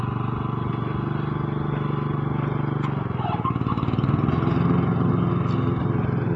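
Small engine of a riding lawn tractor running steadily, its note changing about three seconds in.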